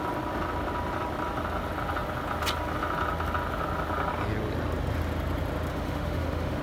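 A 1955 Westinghouse casement air conditioner running with its fan on high: a steady motor hum with a thin whine that drops out a little before halfway. One sharp click about two and a half seconds in as a control on the panel is turned.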